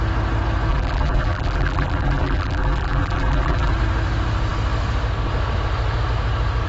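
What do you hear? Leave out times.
The 383 stroker small-block V8 of a 1988 GMC K1500 idling steadily, with an even low pulse.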